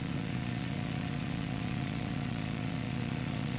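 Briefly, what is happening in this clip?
Briggs & Stratton portable generator running steadily with its stock factory muffler, loud, with a strong low exhaust note under the engine clatter.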